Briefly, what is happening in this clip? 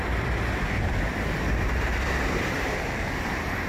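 Ocean surf washing onto a sandy beach, with wind buffeting the microphone as a low rumble.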